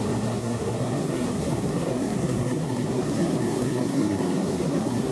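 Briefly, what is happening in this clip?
Steady, loud drone of an aircraft's engine heard inside the cabin.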